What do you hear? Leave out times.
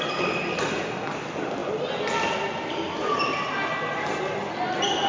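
Badminton rally: rackets striking the shuttlecock in sharp cracks and players' shoes hitting and squeaking on the court, over the steady chatter of spectators in a large hall.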